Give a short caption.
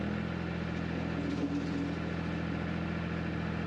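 1974 John Deere 350B crawler dozer's diesel engine running steadily.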